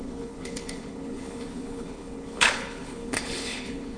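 A few light clicks and taps from hands handling an electric motor's coolant hoses and metal casing, the sharpest about two and a half seconds in, over a faint steady hum.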